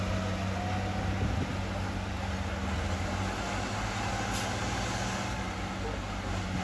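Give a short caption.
Large diesel engine of heavy earthmoving machinery running steadily, a constant low drone.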